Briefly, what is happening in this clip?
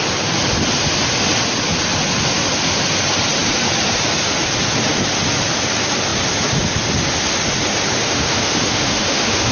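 Mikaeri Falls, a tall waterfall, pouring into its plunge pool.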